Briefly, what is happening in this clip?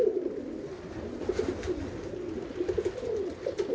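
A loft full of Bowden tippler pigeons cooing, many overlapping low coos without a break, with a few brief sharp sounds among them.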